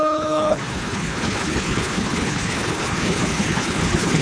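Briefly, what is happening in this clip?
Steady rushing noise of running water, slowly growing louder.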